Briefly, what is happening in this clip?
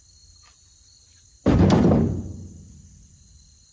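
Insects trilling steadily.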